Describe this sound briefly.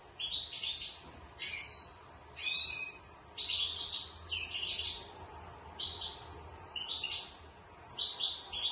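Caged European goldfinch of the large 'major' race singing.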